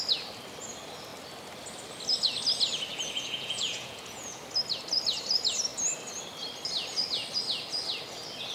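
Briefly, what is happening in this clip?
Small birds chirping in repeated short high phrases over a steady outdoor hiss.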